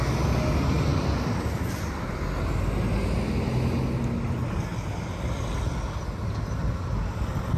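Diesel lorry engine running as the truck drives out, a steady low engine note, with a brief low thump near the end.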